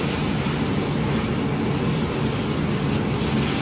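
Steady low background noise of room tone with no distinct events.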